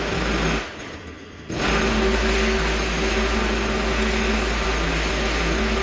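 Petrol hedge trimmer running at full throttle, dropping to a low idle for about a second a little over half a second in, then revved back up and held before dropping to idle again near the end.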